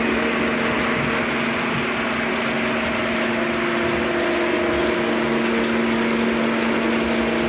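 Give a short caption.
Model railway diesel locomotive running on the layout, a steady engine drone with several held tones.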